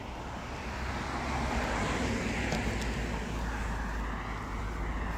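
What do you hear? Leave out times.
A motor vehicle driving past on the road.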